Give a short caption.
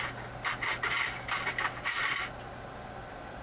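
Small clinks, scrapes and rustles of tools and parts being handled on a workbench, in short scattered bursts, over a steady low hum.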